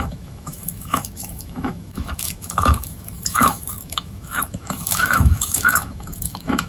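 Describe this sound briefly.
A person biting and chewing a large block of soaked white chalk: steady irregular crunching and crumbling.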